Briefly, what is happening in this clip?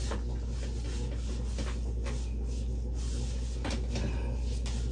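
Ratchet belt being handled and threaded through trouser loops: faint rubbing and fumbling over a steady low hum.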